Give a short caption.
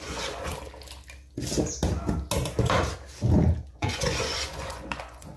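Metal ladle stirring a soupy curry in a stainless steel pot: irregular scraping and clinking of metal against the pot, in several strokes with brief pauses between them.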